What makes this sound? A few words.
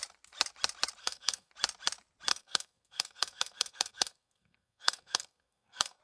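airsoft gun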